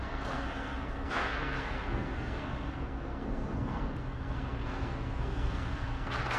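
Ice hockey play: skate blades scraping and hissing on the ice in short bursts, at the start, about a second in and near the end, with a few light stick or puck clicks. A steady low hum runs underneath.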